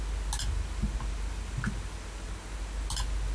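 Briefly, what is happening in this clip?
Computer mouse clicking faintly, about six separate clicks at irregular intervals: edges being picked one at a time in CAD software.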